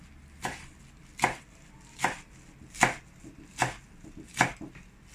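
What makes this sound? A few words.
knife chopping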